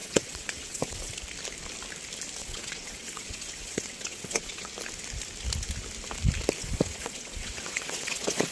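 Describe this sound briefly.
Steady rain falling, with many separate drops striking close by as sharp little clicks over the hiss of the rainfall.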